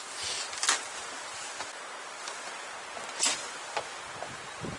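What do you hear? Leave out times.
Gunshots at clay targets: about eight short, sharp cracks at irregular intervals.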